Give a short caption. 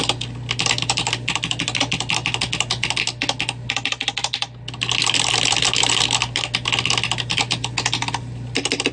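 Fast typing on a Corsair K63 mechanical keyboard with Cherry MX Red linear switches: a rapid, dense stream of key clacks, broken by a few short pauses.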